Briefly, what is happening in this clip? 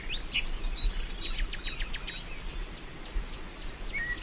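Nature ambience.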